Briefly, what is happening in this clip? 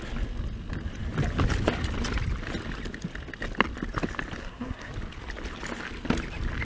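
Scott Genius full-suspension mountain bike riding along a dry, rocky singletrack: tyres rolling over dirt and stones with a steady low rumble, and frequent short clicks and knocks of the chain and frame rattling over the bumps.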